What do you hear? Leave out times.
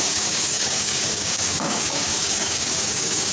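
Sliced onions, capsicum and green chillies sizzling gently in hot oil in a frying pan while a spatula stirs and scrapes them.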